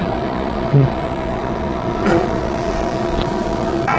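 Induction cooktop's cooling fan humming steadily with a faint whine. Three brief soft sounds break in: at the start, about a second in, and just past two seconds.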